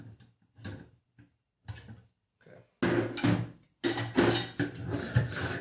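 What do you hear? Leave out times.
Wrenches tightening the steel nuts on a Prusa i3 Y-axis frame's threaded rods: a socket ratchet wrench clicking and metal tools clinking in short bursts.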